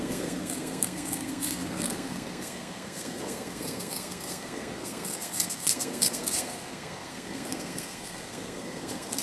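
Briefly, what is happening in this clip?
Long fingernails scratching through hair on a dandruff-flaked scalp: fast runs of fine scratching strokes close to the microphone, heavier for stretches and lighter in between.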